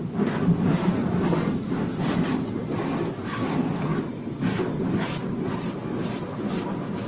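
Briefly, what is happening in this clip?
Automatic car wash spraying water against the car in surging, hissing bursts, heard from inside the car's cabin, over a steady low rumble of the wash machinery.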